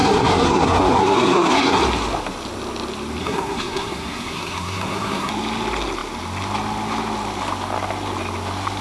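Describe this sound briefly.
Jeep Wrangler engine running as it drives away up a muddy off-road trail.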